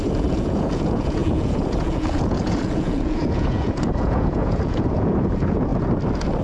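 Wind rushing over the microphone of a camera on a mountain bike moving down a dirt trail, with the tyres rumbling over rocky ground and a few sharp rattles of the bike over bumps.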